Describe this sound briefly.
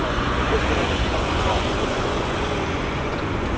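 Road traffic at a city intersection.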